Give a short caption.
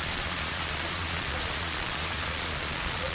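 Steady heavy rain falling.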